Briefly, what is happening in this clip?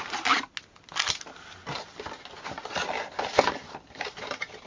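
A cardboard box of trading cards being opened and emptied by hand: irregular rustling, tearing and crinkling of the packaging, with scattered sharp clicks.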